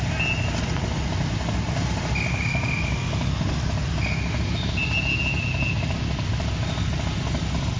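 Several motorcycles idling together in a steady low rumble. Short high-pitched tones sound about five times over it, each lasting under a second.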